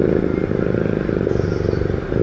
Sound effects > Animals
Loud cat purring strong motor like
Very loud and powerful cat purring, deep and motor-like. Recorded close to my own cat, with a smartphone microphone (Samsung Galaxy S22).
animal, deep, pet, purring